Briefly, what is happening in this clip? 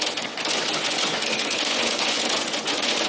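Hail and heavy rain pelting a paved driveway and a parked car: a dense, steady clatter of hailstones.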